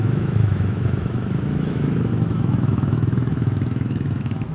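A large bus's diesel engine runs at low speed as the bus pulls into a roadside stop, with motorcycle engines passing close by.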